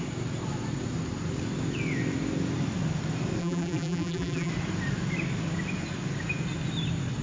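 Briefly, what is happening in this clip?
Outdoor ambience: a steady high insect drone over a low background rumble.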